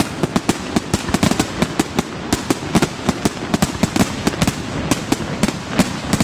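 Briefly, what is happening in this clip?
Aerial fireworks display.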